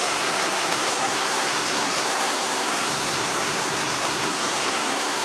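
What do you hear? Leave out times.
Heavy thunderstorm downpour: rain pouring down steadily.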